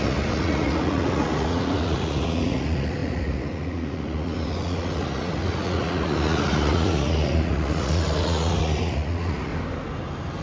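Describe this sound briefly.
Tractor diesel engines running as a convoy passes one after another, with tyre hiss on the wet road.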